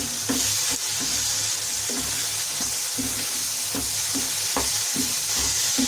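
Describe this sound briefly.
Chopped tomatoes and onions sizzling in hot oil in a non-stick kadhai while a wooden spatula stirs and scrapes through them, with a steady frying hiss and a few sharp taps of the spatula against the pan.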